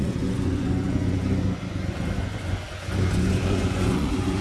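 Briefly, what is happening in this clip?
Honda B20 four-cylinder engine running in the car, mostly steady.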